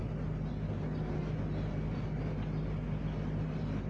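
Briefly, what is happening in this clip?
A machine running steadily: a constant low electric hum under a dense, even whirring noise.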